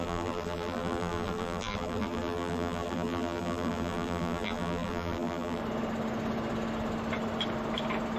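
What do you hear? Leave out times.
Fendt tractor's diesel engine idling steadily, with a few sharp clicks and knocks scattered through.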